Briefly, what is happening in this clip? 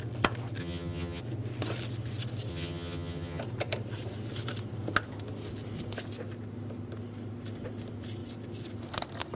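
Scattered small clicks, scrapes and rustles of hands pushing plastic wiring-harness clips and electrical connectors back into place on an engine, over a faint steady hum.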